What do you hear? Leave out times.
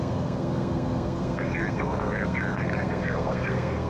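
A Cessna 182's flat-six piston engine and propeller give a steady drone inside the cabin.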